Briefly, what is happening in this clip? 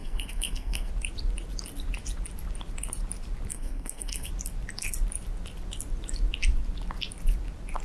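A cat eating wet food from a saucer: close, wet chewing and licking clicks and smacks, irregular and coming in flurries.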